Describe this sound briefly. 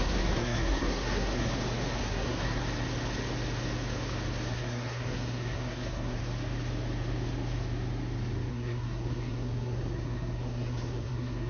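Whipple-supercharged LSX 448 V8 idling steadily on the engine dyno.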